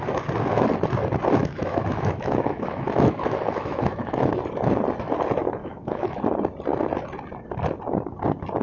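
Road and tyre noise of a moving car heard from inside the cabin: an uneven low rumble broken by many small knocks and thumps.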